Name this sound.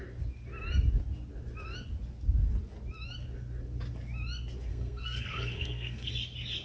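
bird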